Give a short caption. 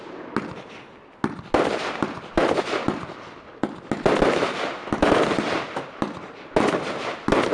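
Evolution Fireworks Acatenango 140-shot compound firework cake firing.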